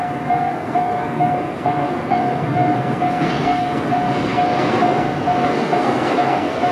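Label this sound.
crossing bell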